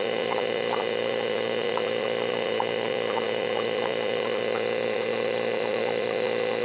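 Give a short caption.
A steady hum made of several steady tones, with faint small ticks scattered through it.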